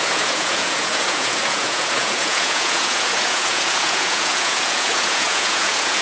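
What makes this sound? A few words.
stream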